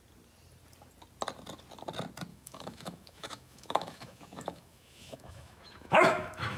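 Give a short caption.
German Shepherd puppy and adult German Shepherd play-fighting, with faint clicks and scuffs of mouthing and chewing.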